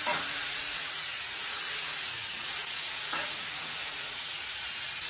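A steel bar clanks once onto the concrete floor as it is laid into a welded frame, with a second, weaker knock about three seconds later. A steady high-pitched whine runs underneath.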